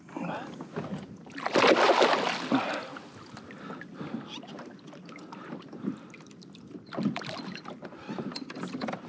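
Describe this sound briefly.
Water splashing and sloshing as a hooked reef fish thrashes at the surface and is grabbed by hand beside a kayak.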